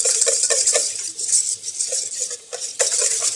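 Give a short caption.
Wire whisk beating thickened egg yolks for hollandaise in a stainless steel bowl.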